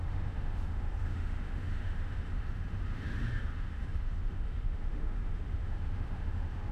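Road traffic halted at a signal: auto-rickshaw and car engines idling in a steady low rumble.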